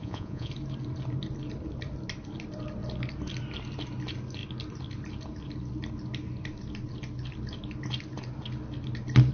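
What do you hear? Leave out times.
Cat lapping water from a cup: a fast, even run of small wet clicks and drips.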